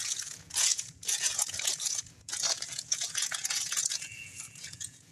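Paper sandwich wrapper crinkling and rustling as a sub is unwrapped by hand, in irregular crackles with a few louder crumples, dying down near the end.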